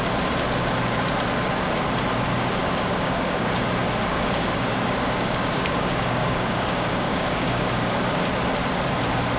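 Steady low background hum with hiss, unchanging throughout, with a couple of faint ticks.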